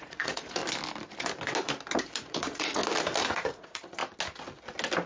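Clear plastic blister packaging of a boxed doll crinkling and crackling as it is pulled open by hand, with many irregular sharp crackles and a busier stretch of crinkling in the middle.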